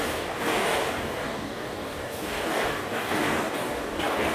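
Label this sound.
freight train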